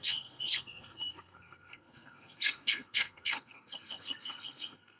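Birds calling: two short sharp calls near the start, then four more in quick succession about three seconds in, with softer chirps after them. A faint steady tone runs underneath.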